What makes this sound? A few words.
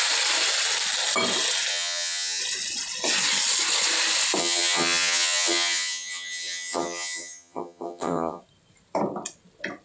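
sizzling pan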